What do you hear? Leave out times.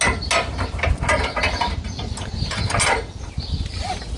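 Nylon webbing straps of a cargo net being pulled tight through their buckles by hand, with repeated clicks and rattles of the buckle hardware and one longer rasp of strap sliding through a buckle later on.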